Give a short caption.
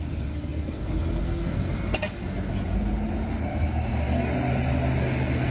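Heavy diesel truck engines running close by under load, a steady low drone.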